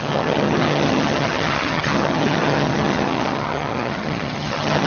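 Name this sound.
ocean waves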